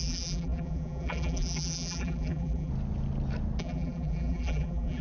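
Fishing reel being cranked in two short spells, each a brief hiss, with a few light clicks of tackle, over a steady low hum.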